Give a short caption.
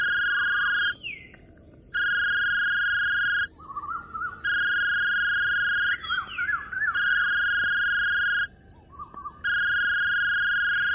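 Birds chirping in short gliding calls.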